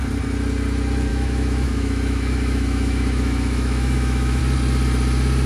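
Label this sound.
motorcycle engine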